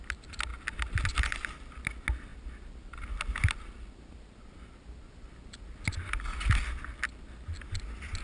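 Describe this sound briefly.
Alpine skis (Head) sliding and turning through deep powder snow: bursts of swishing hiss with each turn, mixed with many sharp clicks and knocks and a low rumble, quieter stretches between turns.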